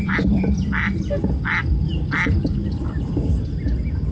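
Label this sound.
duck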